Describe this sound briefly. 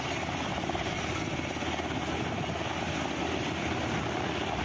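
Sikorsky UH-60L Black Hawk helicopter running close by: its four-blade main rotor and twin General Electric T700 turboshaft engines make a loud, steady rushing noise.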